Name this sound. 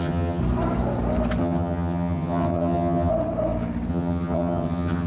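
street ambience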